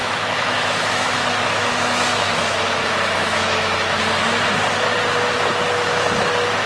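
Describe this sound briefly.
Diesel engines of a tracked hydraulic excavator and an articulated dump truck running steadily, with hums that shift in pitch and come and go as the excavator's hydraulics lift and swing rock.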